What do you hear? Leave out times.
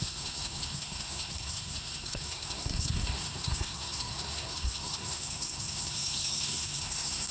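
PM Research model mill engine, a single-cylinder horizontal engine, running on compressed air with a rapid exhaust chuff and rattle.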